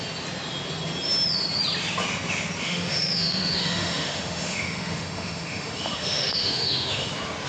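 A bird calling: three high whistled calls, each stepping down in pitch, over a steady low background hum.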